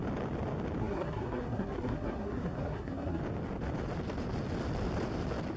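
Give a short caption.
Steady wind noise on the camera's microphone from a wind of about 40 km/h, heaviest at the low end.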